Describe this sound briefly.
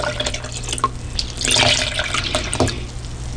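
Water poured from a glass pitcher into a stainless steel measuring cup and tipped from the cup into a glass bowl of sourdough starter, in several separate pours with short pauses between.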